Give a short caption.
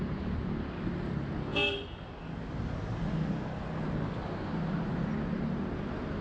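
City road traffic from a moving bicycle: a steady roar of cars and motorbikes passing close by.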